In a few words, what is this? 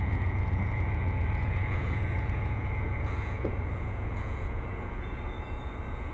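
train horn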